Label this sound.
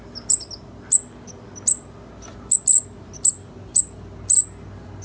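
songbird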